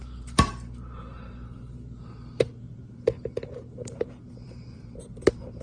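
Scattered light clicks and taps of utensils and dishes while chicken tenders are dipped in egg wash and laid in panko crumbs, the sharpest about half a second in, over a low steady hum.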